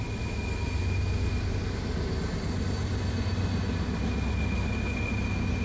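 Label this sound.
freight train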